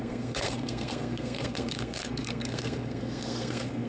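Small clear plastic parts bag crinkling and rustling as fingers work through it, with scattered light clicks.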